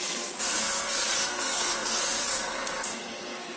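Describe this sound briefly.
Airbrush spraying paint in many short, quick bursts of hiss as the trigger is worked on and off.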